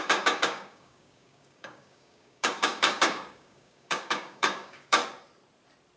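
Wooden spoon knocking against a stainless steel saucepan in three quick runs of about five sharp knocks, with a single knock between the first two runs.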